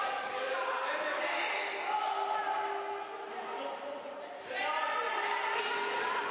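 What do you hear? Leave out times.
Basketball game on a wooden sports-hall floor: a ball dribbled and bouncing, sneakers squeaking on the parquet in short steady squeals, and players' calls, all echoing in the large hall.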